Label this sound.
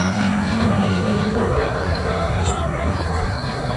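om chant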